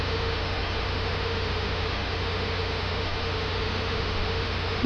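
Low steady electrical hum with a thin tone above it and a hiss of recording noise, with a few faint brief sounds now and then.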